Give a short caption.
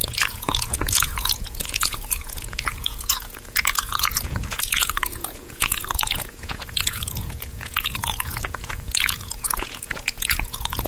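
Chewing gum close to the microphone.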